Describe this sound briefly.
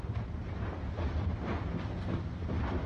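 Strong storm wind rushing and rumbling over the phone's microphone as the tornado passes across the water.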